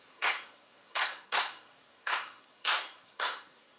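Hand claps, eight sharp claps in an uneven, syncopated repeating rhythm, marking the kpanlogo bell timeline.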